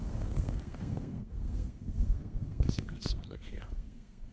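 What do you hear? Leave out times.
A piece of soft fabric rubbed and brushed against the microphone, giving a low, muffled rubbing rumble.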